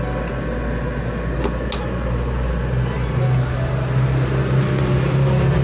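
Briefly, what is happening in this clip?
Deep, bass-only rumble from a sound system's subwoofer playing a signal, growing steadily louder.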